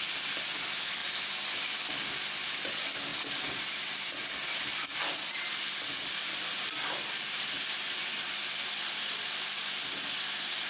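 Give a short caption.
Chicken pieces and onions frying in hot oil in a metal kadai: a steady sizzle, with a utensil stirring the meat and clinking against the pan now and then.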